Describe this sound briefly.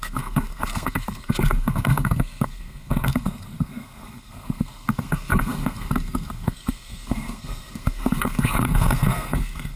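Skis or board sliding and scraping over packed snow while riding downhill, in uneven bursts of scraping and carving.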